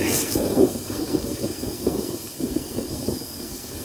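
Wind buffeting the microphone: a low, uneven rumble, with a brief rustle near the start.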